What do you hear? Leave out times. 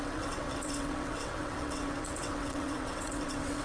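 Sparse, irregular computer mouse clicks, a dozen or so light ticks spaced unevenly, over a steady low electrical hum.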